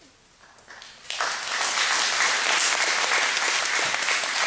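After a short hush, audience applause breaks out about a second in and carries on steadily.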